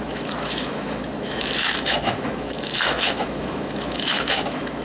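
Chef's knife slicing through scallions on a wooden cutting board: a few faint, crisp crunching cuts, starting about two seconds in.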